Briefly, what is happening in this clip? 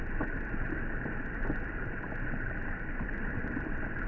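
Rain falling into a swimming pool: a steady, dull rushing of water with scattered small drip ticks.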